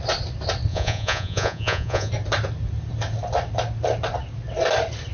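A string of faint, quick clicks, a few a second, with a louder one near the end, from hands handling rifle cartridges and gear.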